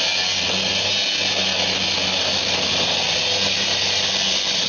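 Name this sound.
angle grinder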